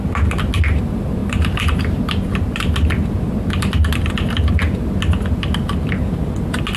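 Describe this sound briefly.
Typing on an Eclipse FRL mechanical keyboard with a POM plate and Mekanisk Ultramarine switches: a fast, continuous clatter of keystrokes.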